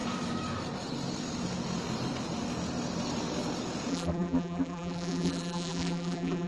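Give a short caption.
Steady engine drone: a constant low hum under a wash of mechanical noise.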